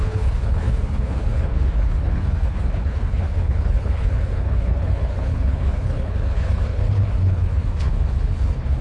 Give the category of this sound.
Sound effects > Vehicles